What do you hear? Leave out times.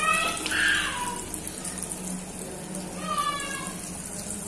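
Chicken kola urundai ball deep-frying in hot oil in an aluminium kadai: a steady sizzle and bubbling.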